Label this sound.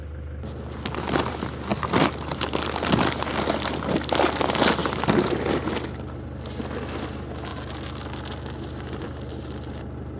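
feed sack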